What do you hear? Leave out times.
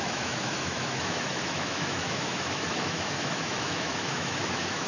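Steady rushing of a stream flowing over rocks.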